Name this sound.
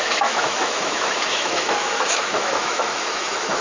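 steam locomotive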